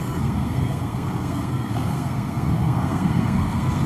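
Steady low background rumble, like room or traffic noise, with no distinct events.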